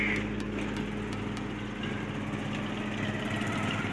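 Steady mechanical hum like a small engine running, with a constant low drone; a short higher chirp about a quarter second in.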